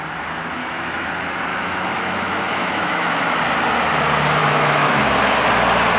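A pickup truck passing close by in road traffic: tyre and engine noise with a low engine hum swells steadily, loudest about four and a half to five and a half seconds in as it goes by, then eases slightly.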